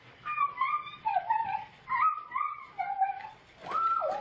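A series of about five short, high-pitched whining vocal sounds, each bending up and down in pitch.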